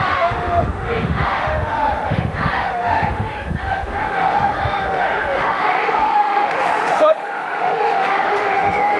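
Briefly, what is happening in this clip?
Football crowd shouting and cheering, many voices overlapping at a steady level throughout.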